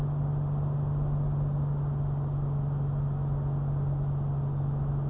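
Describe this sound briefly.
Steady in-cabin drone of a Toyota FJ Cruiser driving at about 45 mph: engine and tyre noise with a strong, even low hum that does not change.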